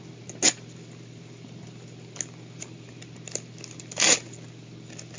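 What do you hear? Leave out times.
Wrapping paper being torn off a boxed present in a series of short rips with light crinkling between them.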